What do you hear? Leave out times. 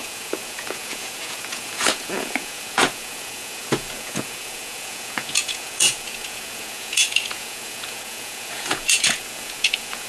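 Sealed trading-card box packaging being handled and opened by hand.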